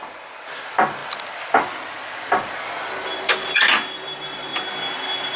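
A few sharp knocks or clicks on a wooden door, then a brass barrel bolt slid back with a loud metallic rattle about four seconds in as the door is unbolted and opened. A thin, steady high tone sounds from a little after three seconds on.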